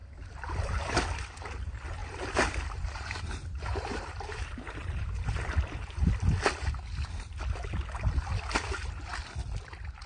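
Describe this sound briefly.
Hands groping through shallow muddy water and weeds.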